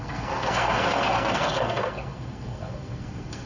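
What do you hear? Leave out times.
Clicks and mechanical rattling from the Torah ark being worked.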